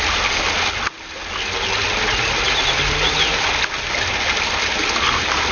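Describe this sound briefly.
Water trickling and splashing down a small rockery waterfall into a garden pond, a steady rushing that briefly cuts out a few times.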